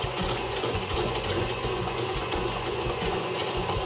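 Stand mixer running at speed 5–6, its dough hook kneading brioche dough with soft butter just added: a steady motor hum with scattered light ticks.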